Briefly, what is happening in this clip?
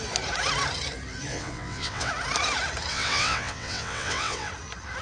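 Whining of small RC trucks' electric motors and gearboxes as they crawl through a shallow river, the pitch wavering up and down continuously with the throttle.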